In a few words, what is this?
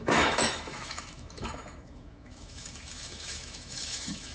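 tableware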